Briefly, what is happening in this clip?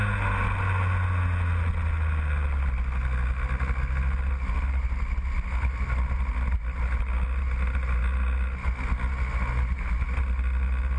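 A loud engine running.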